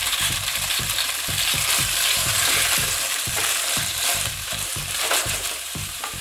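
Cubed potatoes sizzling as they fry in chicken fat in an enamel pot, with the soft knocks and scrapes of a wooden spoon stirring them.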